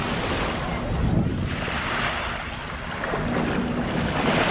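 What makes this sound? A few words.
ocean waves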